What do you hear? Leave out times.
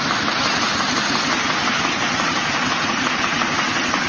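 Red envelope making machine running steadily.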